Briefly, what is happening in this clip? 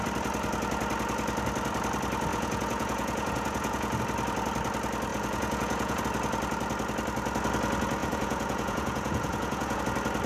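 River ferry's engine running steadily under way, an even drone with several steady tones.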